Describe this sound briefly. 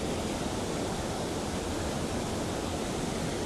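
Steady rush of a small waterfall pouring over a low stone dam into a shallow creek.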